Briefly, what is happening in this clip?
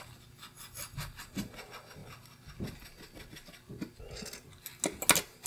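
Small bristle brush scrubbing a watch movement's steel main plate and brass wheels, a rapid scratchy rubbing of bristles on metal. It comes in quick strokes.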